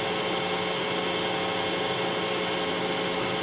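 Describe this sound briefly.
Metal lathe running steadily, with a constant motor and gear hum while a small metal ring is turned.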